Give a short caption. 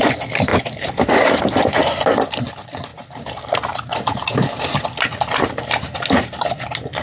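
A dog licking and chewing the last of a wet meal from a bowl.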